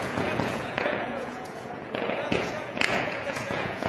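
Crowd voices and shouting with a few sharp gunshots scattered through it, from celebratory firing into the air.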